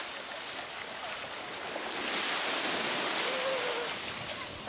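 Small waves washing in and out on a sandy beach, the surf swelling for about a second and a half a couple of seconds in.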